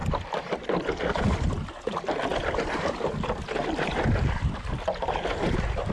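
Stand-up paddleboard paddle strokes: the blade dipping and splashing in river water, with irregular sloshes against the board. Gusty headwind rumbles on the microphone now and then.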